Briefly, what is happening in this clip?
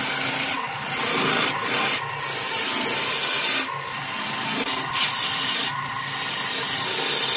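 Turning tool cutting into a log spinning on a wood lathe: a harsh scraping hiss as shavings peel off, broken again and again by short gaps where the tool eases off the wood.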